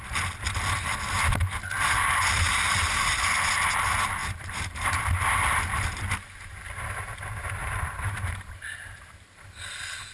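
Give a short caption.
Mountain bike rolling over a rocky gravel path, tyre noise on grit and stones with wind buffeting the microphone.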